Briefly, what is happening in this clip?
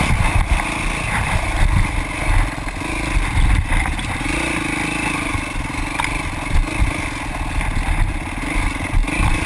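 Dirt bike engine revving up and falling off again and again as the bike is ridden hard along a rough trail, with knocks and rattles from the bike over the bumps.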